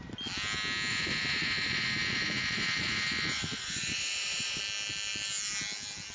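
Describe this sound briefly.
Electric hair trimmer buzzing as it cuts along the hairline at the temple.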